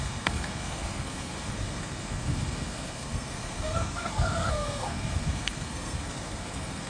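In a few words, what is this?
rooster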